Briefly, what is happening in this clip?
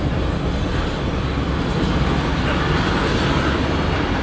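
Empty autorack freight cars rolling past on the rails, a steady rumble of wheels on track.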